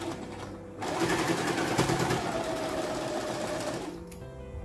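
Electric domestic sewing machine stitching through cloth: a short run at the start, then after a brief pause a steady run of about three seconds that stops about four seconds in.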